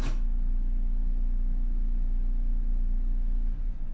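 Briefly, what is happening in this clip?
Interior running sound of an Odakyu 5000-series commuter train with Mitsubishi SiC traction inverters: a steady low rumble.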